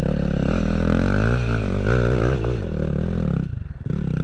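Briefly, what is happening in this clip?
Dirt bike engine revving hard while climbing a steep, rocky hill, its pitch rising and falling as the throttle is worked. It dips briefly a couple of times.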